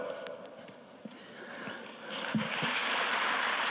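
Audience applause beginning a little over two seconds in and building to a steady level, with a couple of soft knocks as it starts.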